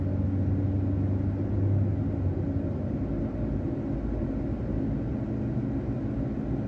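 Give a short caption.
Car engine and road noise heard from inside the cabin while driving through city streets.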